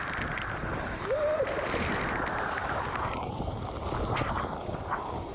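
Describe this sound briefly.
Water rushing and spraying around a person sliding down an open water slide, heard close up.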